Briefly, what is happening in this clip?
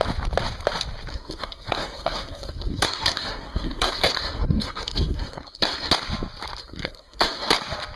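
Handgun fire on a practical-shooting stage.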